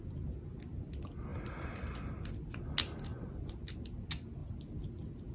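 A lock pick working the pins of a small all-brass pin-tumbler padlock under a tension wrench, making scattered light metallic clicks with a few sharper ones. The lock has not yet opened.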